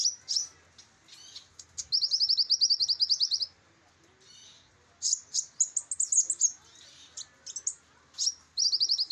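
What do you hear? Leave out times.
Male kolibri ninja (Van Hasselt's sunbird) singing: high, thin chirps and twitters.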